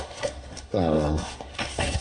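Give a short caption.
A cardboard model box being handled and moved, giving scattered light taps, clicks and rustles.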